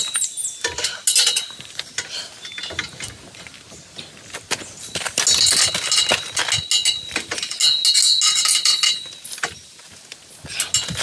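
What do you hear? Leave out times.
Steel scaffolding pipes and bolted swivel clamps clinking and clanking as they are handled and fitted together, in scattered clusters of sharp metal knocks, some ringing briefly.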